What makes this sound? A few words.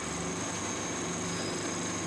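egg tray machine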